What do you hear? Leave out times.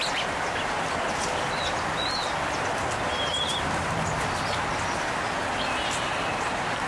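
Small songbirds giving short, high chirps and call notes, scattered irregularly over a steady background hiss.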